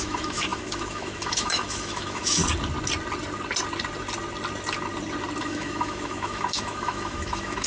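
Close-up wet eating sounds of crab eaten by hand: slurping and sucking meat and juice from the shell and fingers. Irregular lip smacks and clicks, a few of them louder.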